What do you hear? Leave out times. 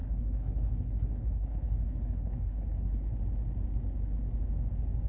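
Steady low engine rumble of a vessel, unchanging throughout.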